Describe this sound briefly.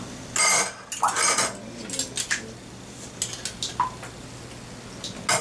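Metal cutlery and a stainless sink strainer clinking and clattering as they are handled, dried with a cloth towel and set down.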